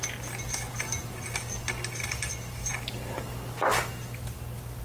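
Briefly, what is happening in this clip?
Small metal engine parts clinking and tapping as they are handled.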